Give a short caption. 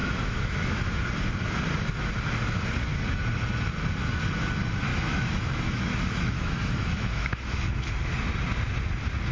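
Twin 350 Mag V8 engines of a 1988 Baja Force 265 speedboat running hard at over 60 mph, heard with wind buffeting the microphone and water rushing past the hull. The noise is loud and steady.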